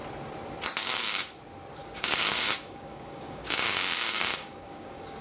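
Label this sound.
welder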